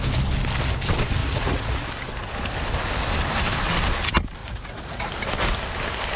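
An electric dirt bike's knobby tyres crunching and crackling through wet leaves, mud and twigs on a hill climb, with one sharp knock about four and a half seconds in.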